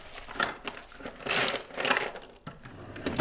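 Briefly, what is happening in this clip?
Rummaging at a bedside table.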